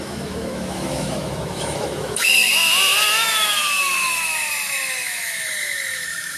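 Small electric hand planer switched on about two and a half seconds in, its motor and cutter drum whining up to speed, then winding down with a steadily falling pitch as it coasts, spinning free with no wood under it.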